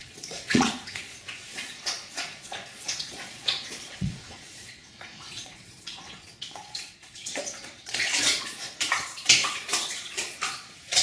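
Husky puppy moving about in a bathtub: irregular light splashing and scrabbling of its paws, with a couple of soft thumps, growing busier in the second half.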